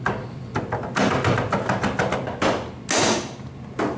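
Keys clicking as fingers tap on a small keyboard, with a quick run of clatter in the middle. A louder knock comes a little past two and a half seconds in, and another just before the end.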